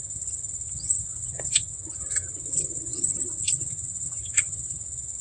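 Steady high-pitched drone of insects, a continuous chorus, with a handful of short, sharp clicks scattered through it.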